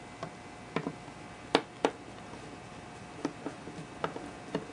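Small screwdriver backing Phillips screws out of a linear glass-scale rail's aluminium end block: light, irregular metal clicks and ticks of the bit and screws, about a dozen in all, the sharpest a little after one and a half seconds in.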